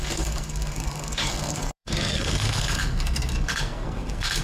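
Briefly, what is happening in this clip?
Bicycle drivetrain turned by hand on a repair stand: the chain runs over the sprockets and chainrings with a stream of quick clicks and rattles while the derailleurs are adjusted, over a steady low hum.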